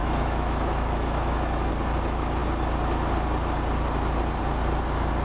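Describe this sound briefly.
Riding lawn mower engines running steadily at speed, a low, even drone with no let-up.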